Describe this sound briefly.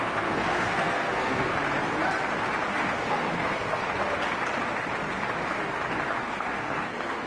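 Large audience applauding steadily, a dense, even clapping that does not let up.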